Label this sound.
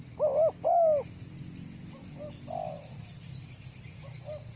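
spotted dove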